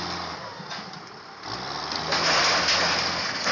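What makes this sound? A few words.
vehicle engine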